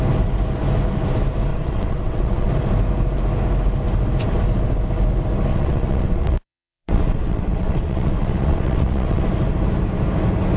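Steady low rumble of a car's engine and tyres heard from inside the cabin at highway speed. The sound drops out completely for about half a second a little past halfway.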